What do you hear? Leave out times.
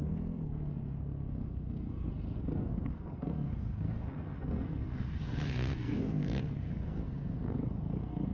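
Dirt bike engine revving up and falling back again and again as it is ridden around a motocross track, heard over rough wind noise on a helmet-mounted microphone.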